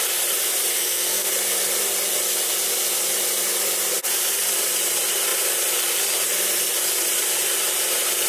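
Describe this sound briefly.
Steel cleaver blade being ground on a belt grinder.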